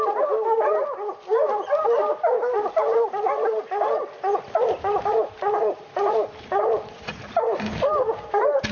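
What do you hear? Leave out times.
A pack of hounds barking and baying without a break, several dogs at once, the sound of bear dogs holding a black bear up a tree.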